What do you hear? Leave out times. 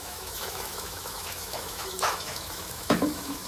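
Breadcrumb-coated bread rolls deep-frying in hot oil in a kadai: a steady hiss of vigorously bubbling oil with a few sharper crackles.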